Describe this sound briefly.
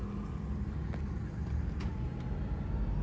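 Steady low rumble of a car's engine and tyres on the road, heard from inside the cabin while driving.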